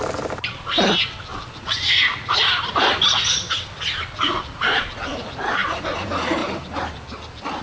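Macaques calling: a quick run of short, high squeals and cries, roughly two a second, starting about half a second in and fading near the end.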